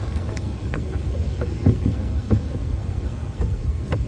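Scattered faint clicks and light knocks of a replacement side mirror being lined up on its bolts and handled against the car door, over a steady low rumble.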